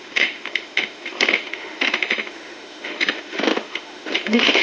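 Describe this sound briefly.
Hornby model train running on sectional track laid on a wooden floor: a dense, irregular clicking rattle of wheels and couplings on the rails, over a faint steady hum from the locomotive's motor.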